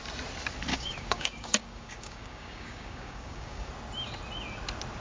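A few sharp clicks and light knocks in the first two seconds from a folding shotgun/rifle being handled at a wooden table, over a quiet outdoor background. A small bird chirps twice, briefly.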